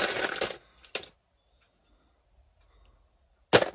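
Small circuit boards clattering against each other and a plastic tub as they are picked through, for about a second. After a short quiet, two sharp clicks come near the end.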